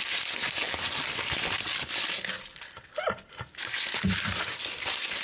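Euro banknotes crumpled and crinkled in the hands close to the microphone: a dense paper crackle that stops about two seconds in, then starts again more faintly near the end.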